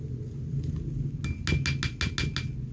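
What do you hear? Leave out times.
Two quick runs of light clinks, about seven each, as a plastic spoon knocks against a small glass bowl while cream is squeezed onto it from a tube.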